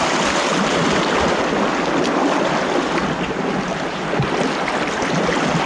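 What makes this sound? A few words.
ocean waves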